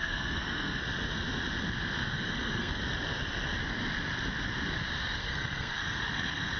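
Zip line trolley's pulley wheels running fast along the steel cable with a steady whirring whine, over wind buffeting the microphone.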